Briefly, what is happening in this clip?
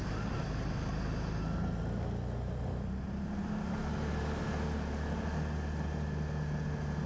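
Can-Am Outlander ATV engine running steadily while riding.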